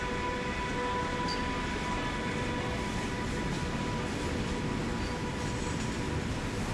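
An electric KTT through train running past at speed: the rushing rumble of wheels on rail as the double-deck coaches roll by. A steady high whine, likely from the locomotive, fades out about three seconds in.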